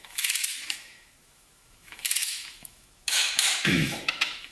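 Torque wrench ratcheting on the connecting-rod cap bolts of an LS V8 short block, in three short bursts of metal clicks.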